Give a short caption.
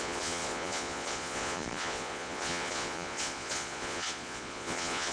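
Loaded open freight wagons of a coal train rolling past close by, wheels clattering over rail joints in a rapid string of sharp clicks.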